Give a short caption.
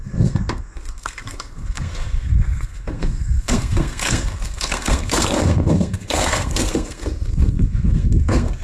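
Irregular thumps, knocks and crunching as rotted wood and a wooden panel are pried and pulled loose by hand.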